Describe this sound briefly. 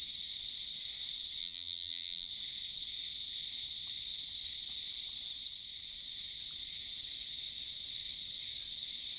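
Dense insect chorus.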